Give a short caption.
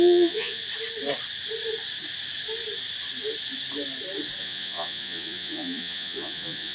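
Steady high-pitched drone of insects, with scattered short, low animal calls throughout.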